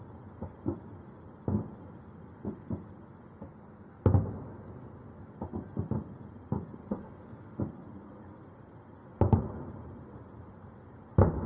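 Aerial firework shells bursting: a series of booms with echoing tails. The three loudest come about four and a half, nine and a half and eleven and a half seconds in, with quieter pops and bangs between.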